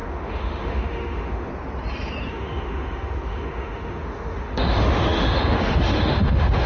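Outdoor street ambience: a steady low rumble with faint bird chirps over it. It gets louder suddenly about four and a half seconds in.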